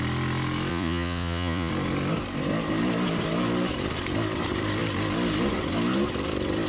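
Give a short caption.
1995 KTM 300 two-stroke dirt bike engine revving up and down continuously under changing throttle as it is ridden over rough, rocky trail.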